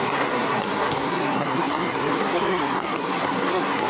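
Steady rushing of flowing creek water, with a few faint ticks, one about a second in and one near three seconds.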